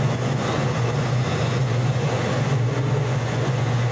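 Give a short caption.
Passenger train running along the track: a steady rumble of wheels on rail with a constant low hum.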